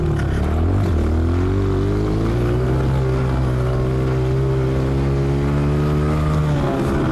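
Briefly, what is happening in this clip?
Honda CRF125F dirt bike's single-cylinder four-stroke engine heard from on board while being ridden, revving up and dropping off several times as the rider works the throttle and gears.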